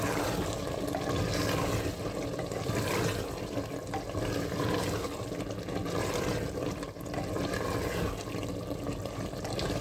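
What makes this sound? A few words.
stirring pot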